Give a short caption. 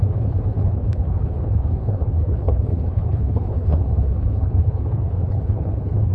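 Steady low road and engine rumble of a car cruising at freeway speed, heard from inside the car.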